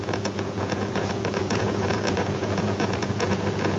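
Pen writing on paper: quick, irregular scratching strokes as a line of text is written out, over a faint steady low hum.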